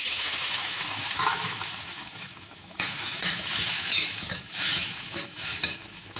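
Roasted semolina (rava) poured into boiling water in a stainless steel kadai: a loud hissing rush that fades over about three seconds. Then a steel spoon stirring the thickening mixture, with irregular scrapes and clicks against the pan.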